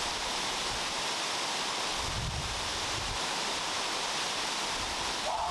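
Loud, steady rush of water from a very large waterfall heard close to its base, with gusts of wind and spray buffeting the microphone about two seconds in.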